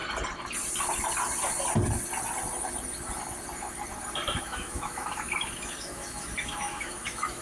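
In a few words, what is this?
water tap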